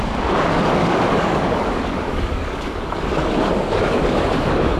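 Small sea waves lapping and splashing close by, swelling and easing every second or two, with a low wind rumble on the microphone.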